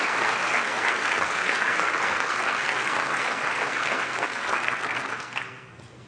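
Large audience applauding, the clapping dying away about five and a half seconds in.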